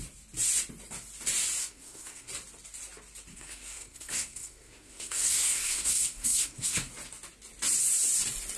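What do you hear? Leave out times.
Plastic protective wrap being peeled off and crumpled.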